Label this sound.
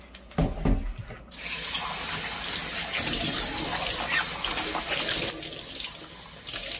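faucet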